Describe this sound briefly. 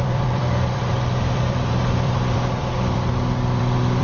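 Cessna 182's piston engine and propeller heard from inside the cabin, a loud, steady drone holding constant pitch during the climb after takeoff.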